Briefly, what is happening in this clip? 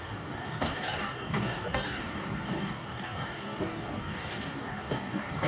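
Passenger express train pulling out of a station, its wheels clicking over the rail joints more often and more loudly as it gathers speed, over a steady rolling rumble.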